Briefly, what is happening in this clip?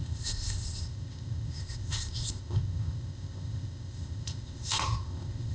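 Hands handling a silicone mold and its wooden backing boards.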